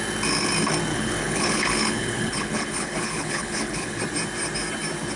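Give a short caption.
Surface grinder running steadily: the electric motor driving the grinding wheel through a poly-V belt, a constant hum with a few faint ticks, as the wheel runs out of the cut on a soft-steel test piece.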